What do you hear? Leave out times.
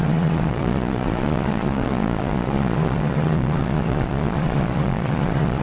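Steady road traffic noise with a constant low engine hum running underneath.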